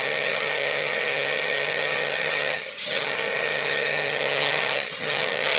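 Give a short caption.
Electric jet pump (portable pressure washer) running with a steady motor hum and the hiss of its water jet, used for washing a split air conditioner's indoor unit.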